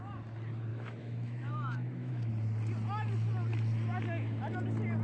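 A vehicle engine running with a steady low hum that grows a little louder about one and a half seconds in, under scattered indistinct voices.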